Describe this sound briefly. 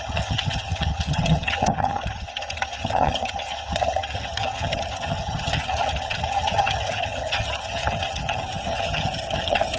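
Underwater reef ambience picked up by the camera in its housing: a steady crackle of fine clicks over a hiss.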